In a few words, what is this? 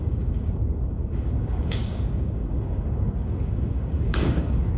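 zip tie cutting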